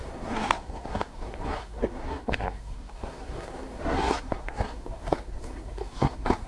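Bites into a spoonful of fluffy shaved ice, crunching and crackling: two fuller crunches, about half a second in and near the middle, with many short sharp crackles between and after.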